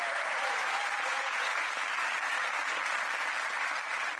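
Audience applauding steadily, dense clapping that eases slightly toward the end.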